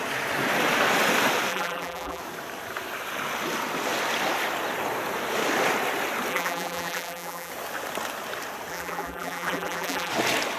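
Sea waves washing onto a sandy beach, swelling and falling back several times, with wind buffeting the microphone.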